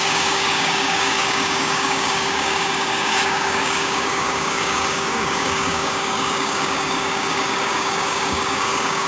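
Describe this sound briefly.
Hand-held soldering torch burning steadily as its flame heats a brass fitting on copper pipe to sweat a solder joint, a constant hiss with a steady hum in it. The torch is turned up high, which the plumber afterwards thinks was a little too high and risked overheating the brass so it would not draw the solder.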